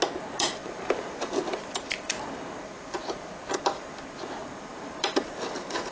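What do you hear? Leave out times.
Hand screwdriver and small screw being fitted into a mounting tab: scattered faint clicks and ticks.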